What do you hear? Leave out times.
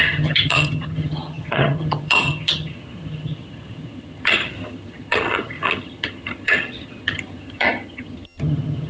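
Metal pestle pounding soft roasted tomatoes in a metal mortar.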